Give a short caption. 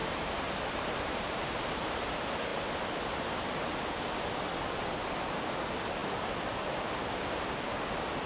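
Steady rush of water pouring over a small river waterfall.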